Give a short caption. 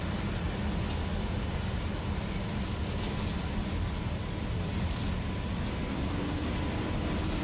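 Bus engine and road noise heard from inside the cab of a bus travelling on a highway: a steady rumble with occasional knocks and rattles.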